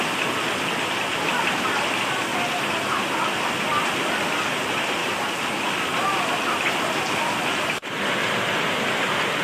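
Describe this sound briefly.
Heavy monsoon rain pouring down steadily, an even hiss of water falling on lawn and hard surfaces.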